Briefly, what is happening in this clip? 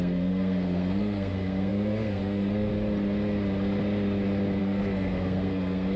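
Side-by-side UTV engine running steadily on a trail.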